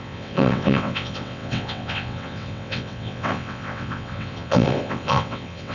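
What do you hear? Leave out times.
Home gym machine, rigged with a rope over its pulleys and a homemade weight, clanking and clicking as its press arms are worked through repetitions: scattered metal knocks at uneven spacing.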